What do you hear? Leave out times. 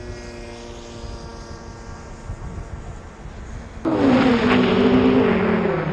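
F-16 jet flying over at a distance, a low rumble with a faint whine slowly falling in pitch.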